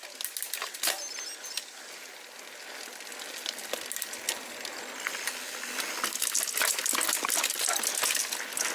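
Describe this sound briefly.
Santa Cruz 5010 mountain bike rolling along a dirt singletrack: tyre noise on the trail with a constant run of sharp clicks and rattles from the bike as it goes over bumps, getting louder as speed builds.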